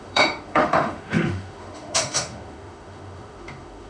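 About six sharp clinks and knocks of kitchen utensils and containers being handled on a countertop, some with a short ring, in the first two and a half seconds.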